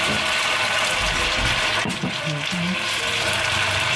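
Pork and bean sprouts sizzling in a hot frying pan as soy sauce is poured in and stir-fried with chopsticks, with a couple of sharp clicks about two seconds in.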